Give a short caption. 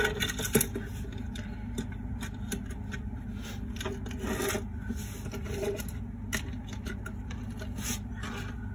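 Small diecast toy trucks handled and pushed across a tabletop.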